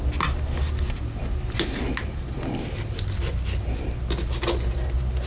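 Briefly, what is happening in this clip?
Hands folding and rolling soft flour tortillas on a plastic meal tray: faint soft handling noises with scattered small taps and clicks, over a steady low hum.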